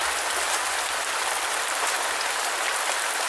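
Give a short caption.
Steady rain falling: a dense, even hiss with scattered sharp drop clicks through it.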